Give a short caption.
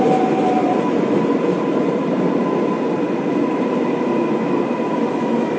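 Seoul Metropolitan Subway electric train moving past the platform: a steady rush of wheels on rail with a thin, high whine held under it, the whole slowly fading.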